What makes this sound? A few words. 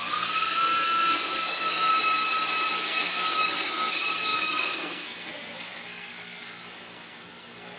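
electric drill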